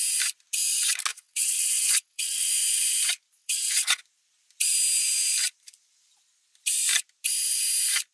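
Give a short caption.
Cordless drill boring holes through the thin wall of a clear plastic storage box.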